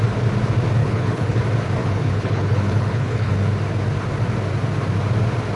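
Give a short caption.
Steady low machine hum with an even rushing noise underneath, holding at the same level throughout.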